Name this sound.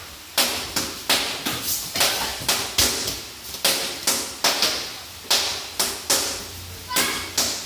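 mat impacts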